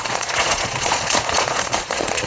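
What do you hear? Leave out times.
A large diamond-painting canvas and its paper and plastic-film backing being handled and rolled up.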